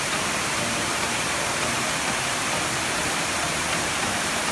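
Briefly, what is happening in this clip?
Rushing water of a rocky river spilling over boulders and small cascades, a steady, even roar of white water.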